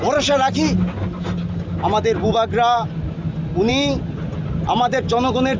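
A man speaking loudly in bursts, with a steady low engine hum underneath.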